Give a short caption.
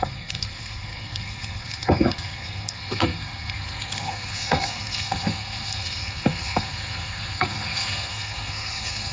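Fried rice sizzling in a nonstick frying pan while it is stirred and tossed with a slotted spatula, the spatula knocking and scraping against the pan at irregular intervals.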